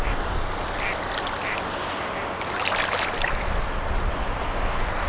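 Wind buffeting the microphone, easing briefly a couple of seconds in, with a few short calls early on and a quick cluster of sharp clicks near the middle.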